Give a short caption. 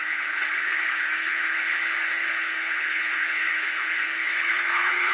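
Ducati Streetfighter's V-twin engine under way at track speed.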